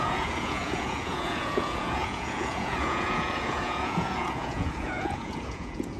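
Milking parlour equipment running: a steady mechanical drone with a wavering whine, as vacuum-driven milking gear is put on a cow's teats.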